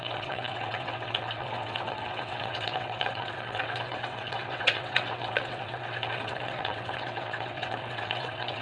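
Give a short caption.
Small homemade plastic-bottle fountain running: water trickling and splashing steadily into the jar, with a low steady hum from its small motor pump.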